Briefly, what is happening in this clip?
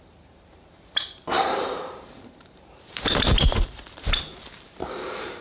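A young turkey flapping its wings in several short bursts.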